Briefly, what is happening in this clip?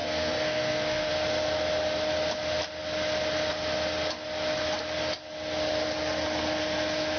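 Bobcat S630 skid-steer loader's diesel engine running steadily, a constant drone with a steady hum. The sound drops out briefly a few times.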